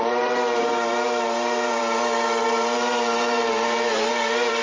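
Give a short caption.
Troy-Bilt Pony 42-inch riding mower's 547cc engine running steadily with the blades cutting tall grass.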